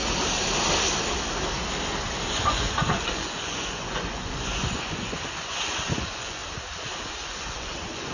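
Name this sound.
wind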